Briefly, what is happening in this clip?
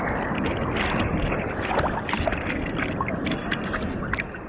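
Seawater sloshing and splashing against a surfboard right at the microphone, with many small sharp plinks of droplets over a steady wash of water noise.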